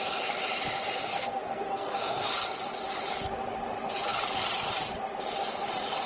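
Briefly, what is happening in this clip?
Turning chisel cutting into a spinning wooden vase on a wood lathe.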